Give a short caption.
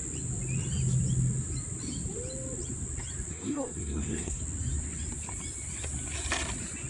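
Outdoor ambience dominated by a steady, high-pitched insect drone, over a low rumble and faint distant voices.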